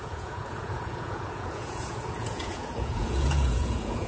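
Car driving slowly on a snowy road, heard from inside the cabin: steady engine and road noise, with a louder deep rumble about three seconds in.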